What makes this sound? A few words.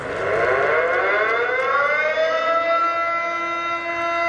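siren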